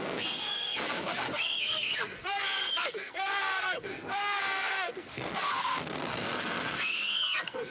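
A man and a woman screaming in fright on a thrill ride: a string of high, shrill drawn-out screams, with lower held yells between about two and a half and five and a half seconds in.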